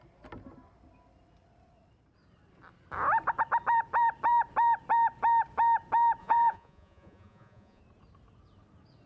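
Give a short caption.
Silver-coloured zebra dove (perkutut) singing.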